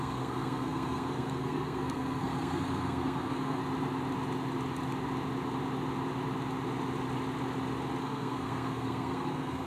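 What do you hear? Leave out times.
Jeep engine idling steadily.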